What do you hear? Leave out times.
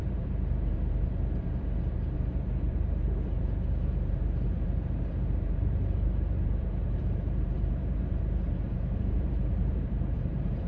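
Steady low rumble of a double-stack container freight train rolling past a level crossing, heard from inside a waiting car.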